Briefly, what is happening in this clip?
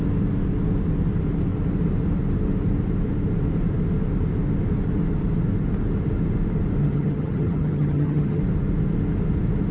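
Steady low rumble of cabin noise inside a Boeing 787-9 Dreamliner: engine and airflow noise heard from a window seat, holding constant throughout.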